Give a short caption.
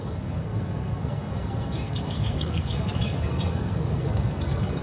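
Outdoor riverside ambience: a low, steady wind rumble.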